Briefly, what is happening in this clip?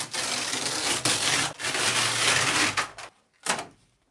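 Old wood veneer tearing and crackling as it is peeled off a cabinet panel by hand.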